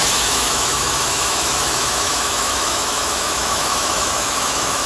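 Pressure washer spraying fresh water onto a boat hull: a steady hiss of the jet.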